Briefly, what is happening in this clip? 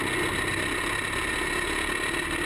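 A caged racing kart's engine running hard and steady through the race, heard on board the kart, its pitch staying nearly even.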